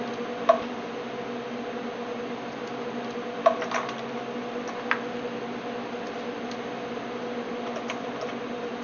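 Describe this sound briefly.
Raw onion slices being pushed apart into rings and dropped into a stainless steel bowl: faint crisp crackles and squeaks.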